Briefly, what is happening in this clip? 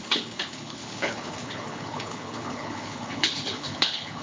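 Fried rice sizzling in a wok as a metal ladle stirs and scrapes it, with frequent clanks of metal on the wok.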